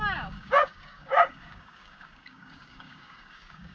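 A dog yelping, three short high yelps over a low rumble in the first second and a half. After that only faint background remains.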